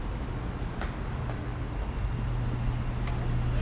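Street traffic: a motor vehicle's engine hum, steady and growing a little louder, over general road noise.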